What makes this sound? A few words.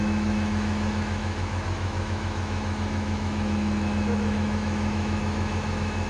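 crane engine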